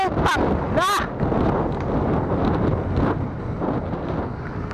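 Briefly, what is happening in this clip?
Heavy, continuous wind buffeting on a bicycle-mounted camera's microphone during a ride in traffic, mixed with passing motor vehicle noise.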